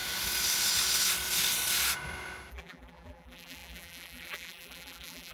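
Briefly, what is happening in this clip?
Bowl gouge cutting a spinning mallee burl disc on a wood lathe, in several passes with short breaks.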